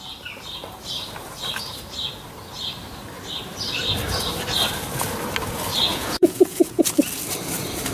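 Cocker spaniel puppy giving five quick, high yips in a row near the end, over a small bird chirping about twice a second.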